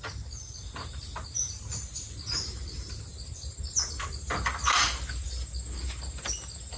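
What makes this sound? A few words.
insects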